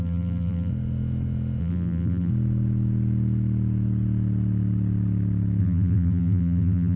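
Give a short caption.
Yamaha MT-07 parallel-twin engine with an Akrapovic exhaust, pulling steadily at cruising speed as the motorcycle rides along.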